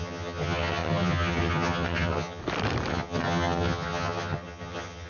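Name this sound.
tent fabric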